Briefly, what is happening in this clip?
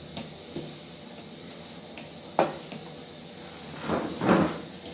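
Metal and wooden spoons scraping and knocking against an aluminium cooking pot as a thick mash is stirred and scooped.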